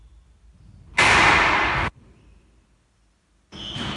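A single loud bang that rings on for about a second and then cuts off suddenly.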